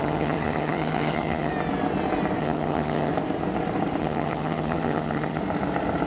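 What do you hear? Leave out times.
Steady drone of river passenger-launch engines with water noise, under way.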